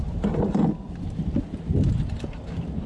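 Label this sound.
battery cable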